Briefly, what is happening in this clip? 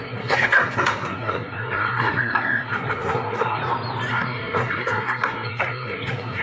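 A flock of young Aseel and Shamo chickens clucking and calling all at once, with sharp bursts of wing flapping as they jump up in a scramble.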